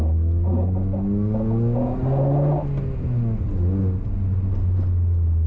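Honda Prelude engine heard from inside the cabin, its pitch rising steadily for about two seconds under acceleration, then dropping back and holding at a steady low drone.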